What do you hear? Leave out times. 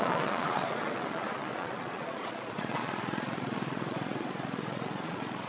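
Steady outdoor background noise, an even haze with no clear monkey calls standing out.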